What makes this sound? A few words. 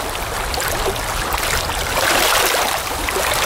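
water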